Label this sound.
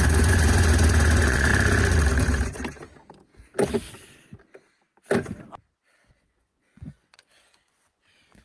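snowmobile engine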